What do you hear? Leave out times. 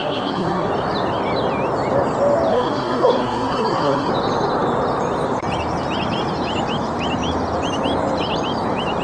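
Small birds calling and singing, with quick repeated chirps, over a steady rushing background noise of open countryside.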